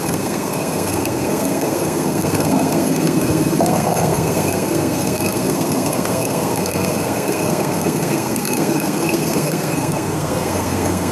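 Small ripples lapping and gurgling softly against the plastic hull of a drifting Future Beach Adventure 8.6 kayak, with faint scattered ticks.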